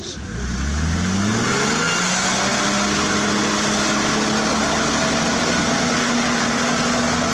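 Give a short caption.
Toyota Land Cruiser engine revved hard while the vehicle is bogged in deep mud.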